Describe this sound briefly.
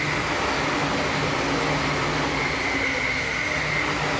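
JR East E657 series limited-express electric train passing close by at speed.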